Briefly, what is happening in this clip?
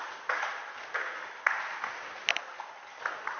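Table tennis rally.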